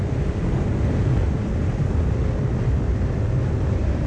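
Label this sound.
model airplane motor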